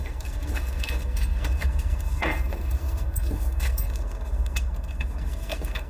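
Hands handling plastic cash-envelope sleeves and paper banknotes on a tabletop: light rustling and scattered clicks, with one sharper click about two seconds in.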